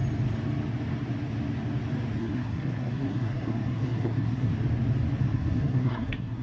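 Steady low rumble and hiss of a Korean barbecue table grill with meat sizzling on it, under restaurant ventilation noise. A few light clicks of tableware come about six seconds in.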